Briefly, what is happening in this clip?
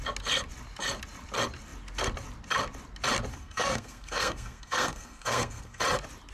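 Spring pole lathe turning a bark-on log spindle.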